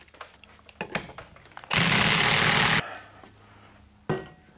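A power tool runs in one loud burst of about a second, starting and stopping sharply, between light clinks of metal brake parts being handled.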